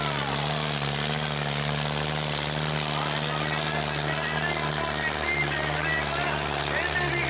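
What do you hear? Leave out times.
Tractor engine running hard and steady under load as it drags a disc harrow (tavi) through the dirt. A voice carries loudly over it for the first two-thirds.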